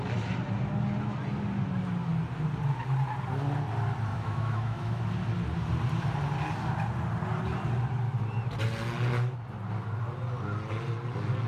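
Several race car engines revving and running together as a pack of battered saloon cars laps a loose-surfaced oval, with tyres skidding. A short burst of noise comes about eight and a half seconds in.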